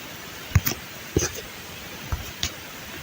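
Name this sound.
phone handling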